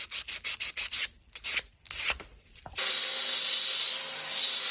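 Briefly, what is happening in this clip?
Hand file rasping in quick strokes through the slot of a metal sword guard.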